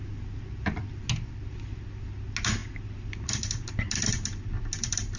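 Clicks of the Trio CS-1352 oscilloscope's detented front-panel rotary switch (sweep time/div) being turned by hand: a few faint clicks, one sharper click about halfway through, then quick runs of clicks in the second half.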